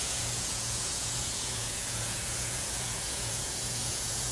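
Hose-fed steam iron blowing a steady, continuous hiss of steam into a mink fur vest, with a low hum underneath that pulses about twice a second. This is finishing steam, used to relax the fur and make a puffed-up back panel lie flat.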